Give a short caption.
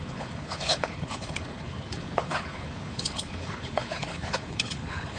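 Kitchen knife cutting boiled beef tripe on a wooden cutting board.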